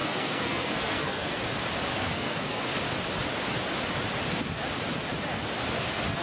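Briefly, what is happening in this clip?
Waterfall pouring over rock ledges: a steady rush of falling water.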